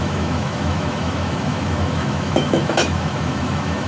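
Metal tubes and brackets of an industrial clothing rack clinking against each other as they are handled, three light clinks in quick succession a little past halfway, over a steady low hum.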